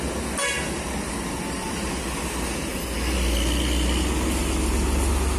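Heavy diesel truck engines running as they pass at low speed, a low rumble that grows louder about three seconds in as a second truck draws close. A short sharp sound about half a second in.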